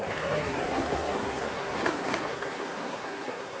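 Mountain stream running, a steady rush of water with no let-up.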